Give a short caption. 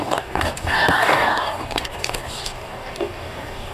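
Small plastic drink bottle being handled: a few sharp plastic clicks and crinkles.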